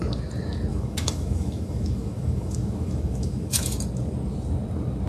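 Thickening tamarind sauce simmering in a stainless steel pot while stirred with a silicone spatula: a low steady hum with scattered small clicks and pops, and one sharper click about three and a half seconds in.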